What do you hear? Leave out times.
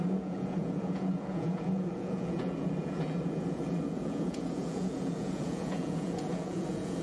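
Steam-hauled train of passenger coaches rolling slowly past, wheels clicking over the rail joints over a steady low rumble. The rumble fades as the steam locomotive and its tender go by, and a steam hiss rises in its place.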